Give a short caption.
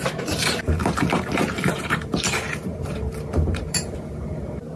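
Kitchen handling sounds during baking prep: many sharp clicks, scrapes and rustles of a metal spoon working cake batter in a glass bowl and of paper cake cases being set into a metal muffin tin.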